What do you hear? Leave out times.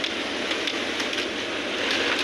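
Industrial sewing machine running as it stitches denim: a steady whirring with scattered sharp clicks.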